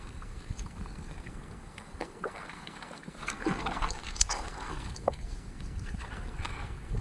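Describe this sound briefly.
Water splashing and sloshing close around a waterproof camera at the water's surface as a person moves through a canal with a long-handled litter grabber, in irregular splashes.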